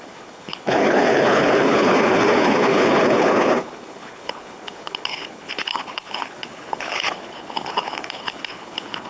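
Hot-air balloon's propane burner firing in one blast of about three seconds, starting about half a second in and cutting off sharply. Afterwards there is a run of small scattered clicks.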